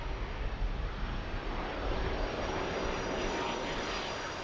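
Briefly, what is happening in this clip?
Airbus A330 jet airliner on landing approach, its engines running with a steady whine of thin high tones over a loud rushing noise, the tones sagging slightly in pitch as it passes. Low rumble of wind on the microphone.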